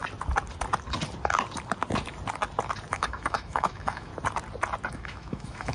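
Staffordshire bull terrier gnawing a raw pork trotter: irregular crunches and clicks of teeth on the trotter, with one louder crunch about one and a half seconds in.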